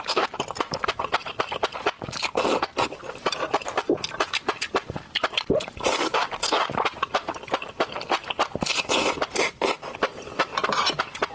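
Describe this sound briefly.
Close-miked eating: wet chewing, smacking and slurping of spicy, oily hotpot food, with a quick run of irregular mouth clicks that never lets up.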